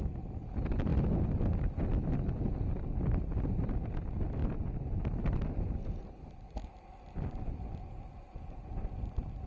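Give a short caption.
Wind buffeting the microphone of a camera riding on a fast road-bicycle descent.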